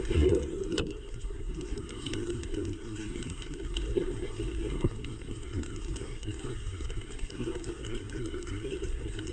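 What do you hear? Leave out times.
Water gurgling and sloshing, mostly low and muffled, with a few short knocks.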